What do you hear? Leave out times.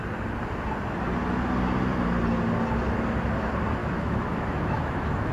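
City street traffic: a steady low rumble of car engines and tyres.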